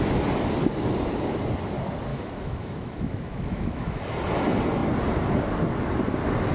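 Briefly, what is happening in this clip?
Rough post-typhoon surf breaking on the shore, with wind buffeting the microphone.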